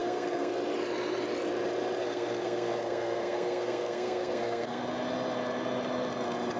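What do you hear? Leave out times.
Stihl petrol vacuum shredder's two-stroke engine running steadily as its nozzle sucks at the sand.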